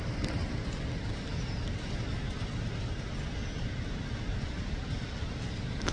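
Steady low rumble of a distant twin-engine jet airliner on final approach, with a faint click about five and a half seconds in.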